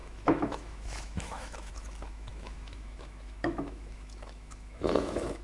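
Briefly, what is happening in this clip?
A person eating soybean paste stew (doenjang-jjigae) from a wooden spoon: close-up chewing and sipping in short, irregular bursts.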